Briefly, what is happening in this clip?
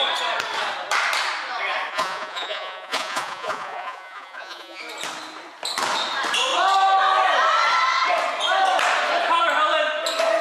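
Volleyball rally in a gym: a ball is struck and bounces, each sharp impact echoing in the large hall.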